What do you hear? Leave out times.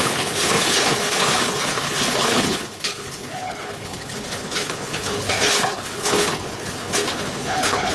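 Takyo TK15 electric forage chopper shredding a bundle of grass, similar to elephant grass, as it is fed into the hopper.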